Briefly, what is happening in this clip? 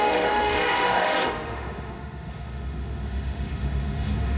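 A diesel locomotive's air horn finishes a grade-crossing signal.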